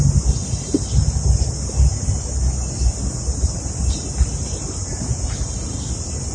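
Steady, high-pitched chorus of insects in the park's trees and shrubs, over a low, uneven rumble.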